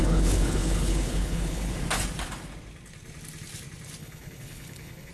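A loud, steady low engine-like rumble with a hum, which drops to a much quieter background about two and a half seconds in; a single sharp click sounds just before the drop.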